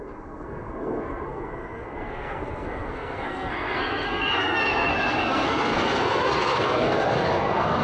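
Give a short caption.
F-16 fighter jet's single turbofan engine as the jet flies past low on landing approach, gear down: a rush of jet noise that swells steadily.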